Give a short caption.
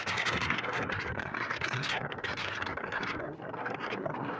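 Wind buffeting the microphone in gusts, over the faint sound of a red locomotive approaching along the line in the distance.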